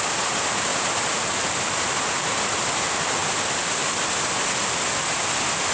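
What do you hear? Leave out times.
Heavy rain falling steadily on trees, grass and leaves as an even, unbroken hiss.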